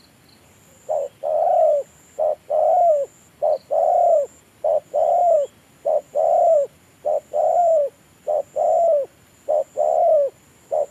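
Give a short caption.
Spotted dove bow-cooing.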